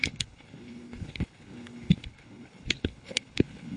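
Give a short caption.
Scattered sharp clicks and light knocks.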